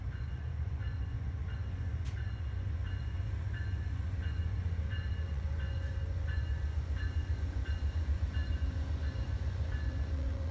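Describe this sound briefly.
Amtrak Pacific Surfliner passenger train moving slowly past, its diesel locomotive running with a low, evenly pulsing rumble and a bell ringing repeatedly.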